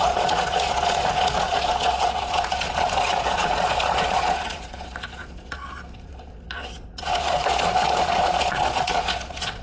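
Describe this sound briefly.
Metal spoon stirring fast inside a glass mason jar of milk and whipped coffee, clinking and scraping against the glass in a rapid steady rattle.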